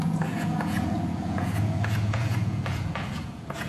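Writing on a board: a quick run of short scratching strokes and taps, several a second, over a low steady hum.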